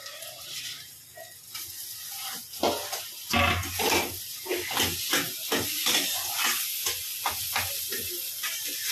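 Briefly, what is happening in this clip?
Metal spatula scraping and knocking against a metal kadai as spiced boiled-potato samosa filling is stirred and mashed over a gas flame, with a sizzle of hot oil underneath.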